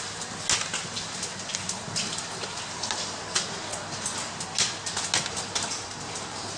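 Water dripping: scattered single drops tapping sharply at irregular intervals, the loudest about half a second in and others around the middle, over a faint steady hiss.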